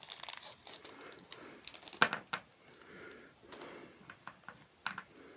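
Small cast-metal beads clicking as they are set down on a plastic cutting mat, with the light crinkle of a small plastic bag being handled. Quiet, scattered clicks, the sharpest a little after two seconds and another near the end.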